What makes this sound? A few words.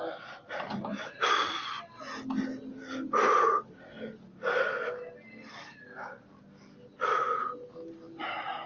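breathing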